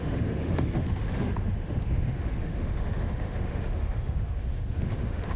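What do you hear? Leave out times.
Wind rushing over the microphone of a mountain bike rider on the move, with the bike rattling over a rough natural trail. The noise is loud and steady throughout.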